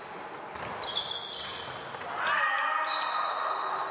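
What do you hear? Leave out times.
Indoor tchoukball play on a hard sports-hall floor: athletic shoes squeaking in many short high chirps, with a few ball or footfall thuds.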